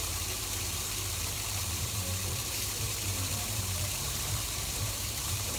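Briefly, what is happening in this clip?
Steady rushing background noise with an uneven low hum underneath.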